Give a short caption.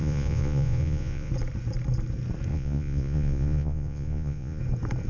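Wind rushing over a bike-mounted action camera and mountain bike tyres running on a dirt trail at speed, a steady rumbling noise.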